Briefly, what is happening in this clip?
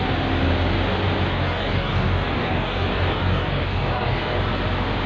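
Truck-mounted concrete boom pump running steadily, its engine giving a low hum under a wash of noise while the hydraulic boom is raised and unfolded.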